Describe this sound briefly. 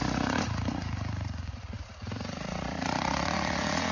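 Four-stroke 450 motocross bike riding a dirt track, the engine revving up and falling back again and again through the turns and jumps. It is loudest through the first two-thirds.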